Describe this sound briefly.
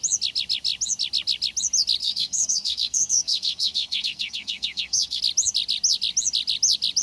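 Continuous birdsong: many small birds chirping rapidly and densely together.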